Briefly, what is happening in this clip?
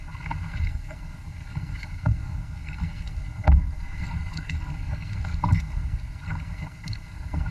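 Water splashing and lapping irregularly against a kayak hull as it moves through choppy lake water, over a steady low rumble. Late on, one sharp knock stands out as the loudest sound.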